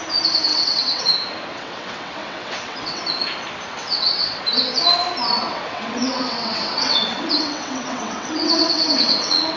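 Small birds chirping in quick high trills that step down in pitch, in bursts every few seconds. Faint distant voices run underneath.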